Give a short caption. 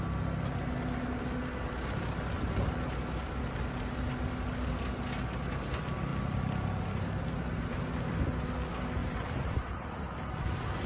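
Kubota L3901 compact tractor's diesel engine running steadily while its PTO-driven Land Pride rotary cutter (brush hog) cuts through saplings and brambles, with scattered sharp cracks from the blades hitting stems.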